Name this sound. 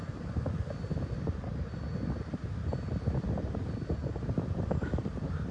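wind noise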